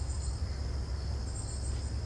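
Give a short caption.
Insects singing outdoors.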